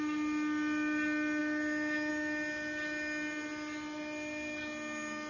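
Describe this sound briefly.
CNC mill spindle with an end mill cutting an aluminium plate.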